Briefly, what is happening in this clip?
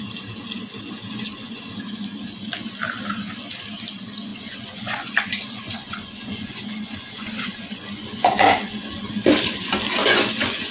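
A metal spoon stirring tomato stew in a metal cooking pot.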